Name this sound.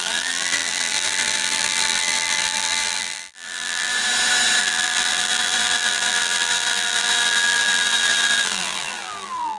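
leaf blower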